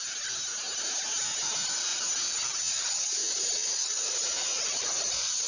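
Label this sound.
blowing through straw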